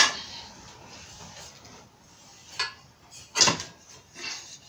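Metal grill leg parts being handled and knocking against each other: a few sharp clanks, the loudest just after the start, again a little past the middle and just before the end.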